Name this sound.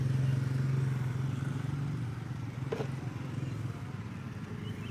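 motorcycle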